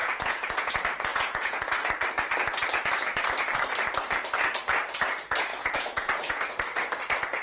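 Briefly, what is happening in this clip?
A room of guests clapping.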